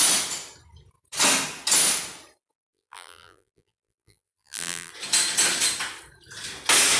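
Mechanical railway signal lever frame being worked as the entry signal lever is thrown: loud metallic clanks and rattles from the levers and their wire drums, about six strokes, each dying away quickly, with short pauses between them.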